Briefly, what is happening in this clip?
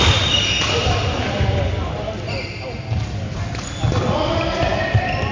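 Badminton play in a large indoor hall: shuttlecocks struck by rackets in sharp, irregular cracks, shoes squeaking on the court mats, and players' voices calling out and chatting.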